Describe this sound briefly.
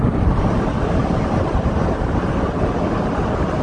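Wind buffeting a phone's microphone from a moving car, a steady rumbling rush with the car's road noise underneath.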